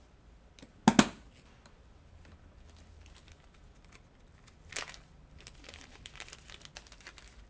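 Crinkling and tearing of a plastic or paper wrapper being opened by hand. There is a sharp double snap about a second in, another smaller snap near the middle, and a run of small crackles toward the end.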